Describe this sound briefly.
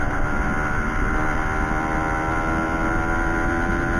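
Two-stroke 50 cc single-cylinder engine of a 1992 Aprilia Classic 50 Custom moped running under way.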